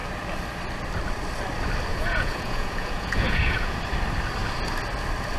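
Wind on the microphone and sea water washing along the hull of a sportfishing boat, over a steady low rumble.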